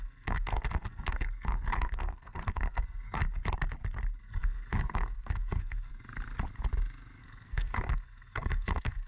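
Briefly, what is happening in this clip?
Quad bike (ATV) being ridden, its engine running under a heavy low rumble with irregular crackles.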